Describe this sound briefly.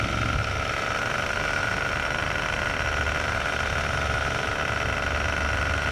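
Paramotor engine and propeller running steadily in flight, with wind rushing past.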